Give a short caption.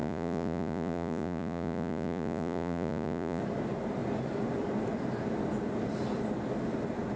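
Steady cabin noise inside an Airbus A340-300 on descent: an even rush of airflow with a steady low hum from its CFM56 turbofan engines.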